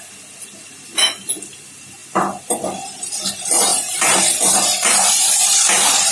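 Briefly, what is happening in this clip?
Diced potatoes and green chillies sizzling in hot oil in a steel kadhai, with a steel ladle scraping and clinking against the pan as they are stirred.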